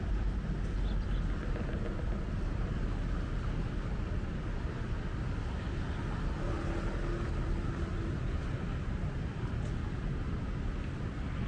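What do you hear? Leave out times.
Urban street ambience: a steady wash of road traffic from passing cars and motorbikes.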